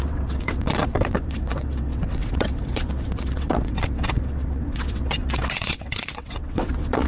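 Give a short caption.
Hammer striking a chisel to chip old cement chinking out from between cabin logs: scattered sharp knocks and short flurries of strikes with scraping and crumbling cement.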